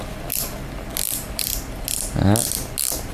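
BOA dials on a Specialized S-Works 7 road cycling shoe being turned by hand, giving a run of sharp ratchet clicks in small irregular groups. The dials are being checked and work properly.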